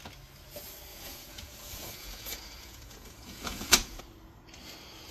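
Scattered light clicks and knocks from footsteps and handling of an interior door while walking through a fifth-wheel trailer, with one sharp knock a little over three and a half seconds in.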